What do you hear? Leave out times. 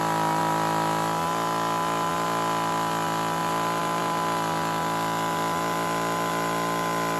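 Echo 331EVL 33.4 cc two-stroke chainsaw held at high revs with the chain running, a steady note.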